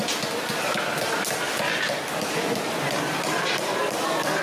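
Bread cubes deep-frying in a large pot of hot oil: a steady sizzle with sharp crackling pops scattered irregularly throughout.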